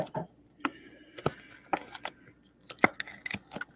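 Trading cards and small plastic card bags being handled: a quiet, irregular string of light clicks and crinkles, about a dozen short taps over the four seconds.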